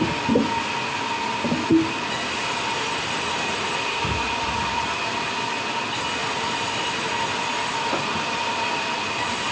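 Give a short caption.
Large vertical band saw running and ripping a log lengthwise into planks.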